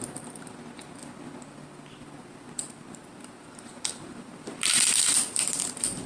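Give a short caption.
Hard corn taco shells crunching as they are bitten, chewed and broken: a series of sharp crackles.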